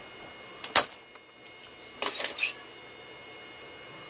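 Spring-loaded desoldering pump (solder sucker) firing on a heated solder joint: a sharp snap about a second in, then a short cluster of clicks a little over a second later.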